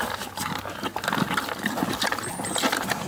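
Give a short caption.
Horse eating feed pellets from a black feed tub: steady crunching and chewing, with pellets rattling and scraping as his muzzle works through them.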